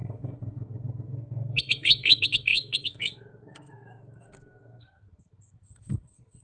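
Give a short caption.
Male ruby-throated bulbul (kutilang emas) singing.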